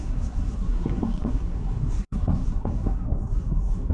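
Marker pen writing on a whiteboard: a run of short, quick scratchy strokes as letters are formed.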